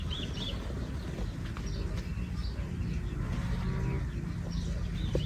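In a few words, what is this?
bird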